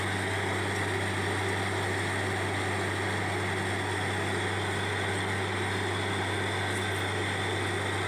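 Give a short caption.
Truck-mounted borewell drilling rig running steadily while drilling, a loud unchanging machine drone with a deep hum, as air-flushed muddy water and cuttings gush out of the borehole.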